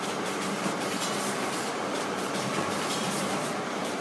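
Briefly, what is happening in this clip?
Rotary premade-pouch packing machine running: a steady mechanical clatter over a constant hum, with repeated sharp clicks as the turntable and grippers cycle.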